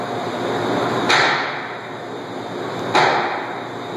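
Two sharp bangs about two seconds apart, each ringing briefly, from a toddler pushing and knocking against a glass door in its frame, over a steady low hum.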